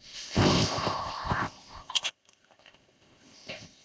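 A crackly rustling noise near the microphone for about a second and a half, followed by two quick computer mouse clicks and a fainter click near the end.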